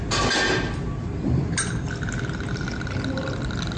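Aperol being measured from its bottle into a metal jigger: a brief clatter about half a second in and a sharp click near two seconds, then liquid running in a thin steady stream.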